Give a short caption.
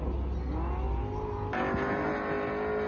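Car engine revving hard in repeated rising-and-falling bursts as the car drifts around a cone course, its tyres squealing and smoking.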